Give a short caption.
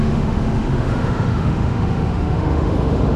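Motorcycle engines running close by, with a steady engine hum under general street traffic noise.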